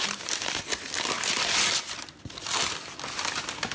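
Tissue paper crinkling and rustling in irregular bursts as it is pulled off a cardboard box.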